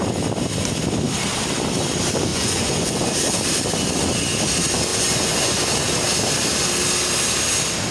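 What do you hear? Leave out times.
Wind buffeting a helmet headset microphone on a moving motorcycle: a loud, unsteady rushing noise.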